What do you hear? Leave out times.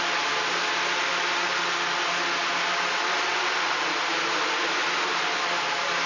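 Home-built Arduino quadcopter's four electric motors and propellers running steadily, a loud drone made of several held tones over a rushing hiss.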